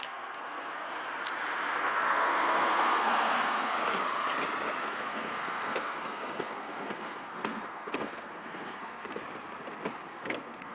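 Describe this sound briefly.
Cars passing on a nearby road, each one's tyre and engine noise swelling and fading as it goes by.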